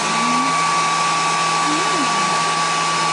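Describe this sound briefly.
Hair dryer running steadily: an even rush of blown air with a constant high-pitched whine from its motor.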